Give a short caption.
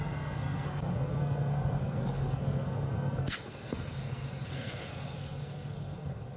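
Electrolytic capacitor wired straight to mains power failing.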